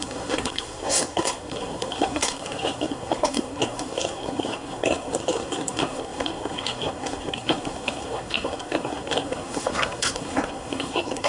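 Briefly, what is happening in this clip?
Close-miked wet chewing and slurping of thick, rubbery Chinese glass noodles coated in spicy sauce, with many quick sticky mouth smacks and clicks in an uneven run.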